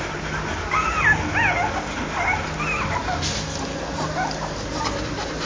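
Newborn rottweiler puppies whimpering in short, high, rising-and-falling squeaks, most of them in the first half, over a low steady hum.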